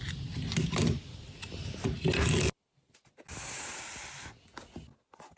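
Hands handling the dirt-caked circuit board and plastic housing of a Nokia 6100, the parts knocking and clicking, with the loudest clicks about one second and two and a half seconds in. After a sudden cut, hands rub across a taped cardboard parcel and tap at it lightly.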